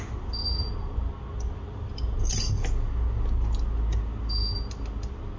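Small sharp clicks and snaps as an opened iPhone is handled and its display assembly is pressed shut into the frame, with a loud cluster of clicks about two seconds in. Two brief high squeaks come between the clicks.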